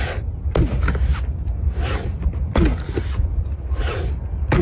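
An axe striking wood three times, about two seconds apart, each blow a sharp crack with a short ring after it and a brief swishing sound of the swing just before.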